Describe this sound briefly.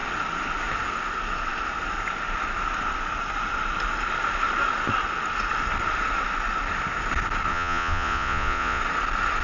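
Whitewater rapids rushing steadily around a kayak, with the paddle blades splashing through the water.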